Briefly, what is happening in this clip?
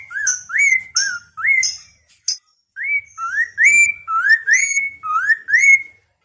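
Chestnut-capped laughingthrush (poksay mandarin) singing loud phrases of rising whistled notes. It gives four runs of about five to seven quick upslurred notes each, with short pauses between them.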